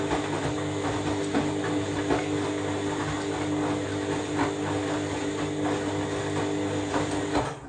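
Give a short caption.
Candy front-loading washing machine's motor turning the drum through a wash tumble: a steady motor hum with wet clothes and water sloshing and splashing inside the drum.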